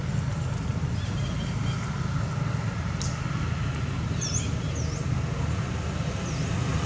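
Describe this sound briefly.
Outdoor ambience: a steady low rumble.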